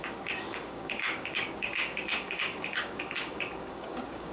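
A pump bottle of liquid foundation being shaken and worked, giving a run of light, irregular clicks and taps, about three a second, that stop near the end.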